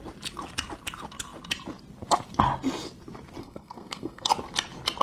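Close-miked chewing of a mouthful of chili-sauced food, with irregular wet mouth smacks and clicks.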